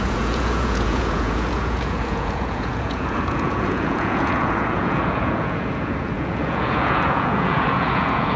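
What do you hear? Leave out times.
Jet engines of a twin-engine narrow-body airliner on final approach with its gear down.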